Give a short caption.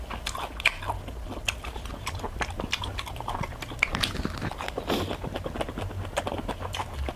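A person biting into and chewing crispy chicharon bulaklak (deep-fried pork intestine). Irregular crunches sound throughout.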